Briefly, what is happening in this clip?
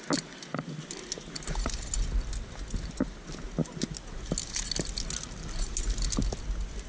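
Climbing hardware on a harness, carabiners and quickdraws, clinking and jingling, with scattered light knocks and scrapes as a climber moves up limestone rock.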